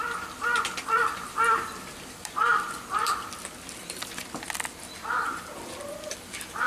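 A crow cawing: runs of short calls, three or four in quick succession, with pauses between the runs. A few sharp clicks fall between the calls.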